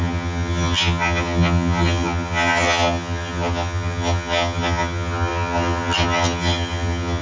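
Handling noise from a fabric-covered cylindrical portable speaker being turned over and opened: two sharp clicks, about a second in and about six seconds in, a short scraping rustle around three seconds, and smaller ticks.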